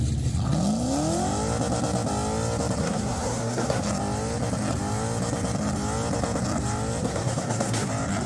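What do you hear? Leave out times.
Car engine revving hard in a burnout, its pitch surging up and falling back over and over.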